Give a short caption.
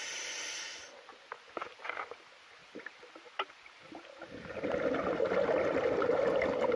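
Scuba diver breathing through a full face mask's regulator underwater: three long bubbling rushes of exhaled air, with quieter gaps between them holding scattered sharp clicks.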